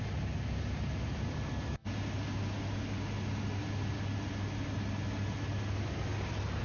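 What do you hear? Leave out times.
Helicopter in flight, its engine and rotor making a loud, steady drone with a strong low hum and a faint high whine.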